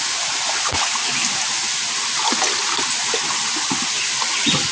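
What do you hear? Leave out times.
Shallow stream trickling steadily over rocks.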